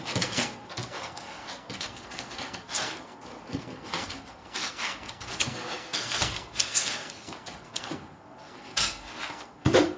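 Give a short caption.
Rigid XPS foam board baffles being handled and pushed up between wooden rafters: scattered knocks, rubs and squeaks of foam against wood.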